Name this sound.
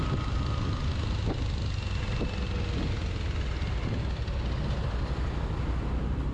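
motorcycle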